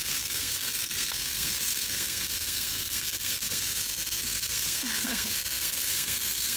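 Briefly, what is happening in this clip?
Sliced meat frying in a pan on a portable gas stove: a steady sizzle.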